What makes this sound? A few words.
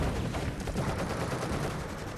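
machine gun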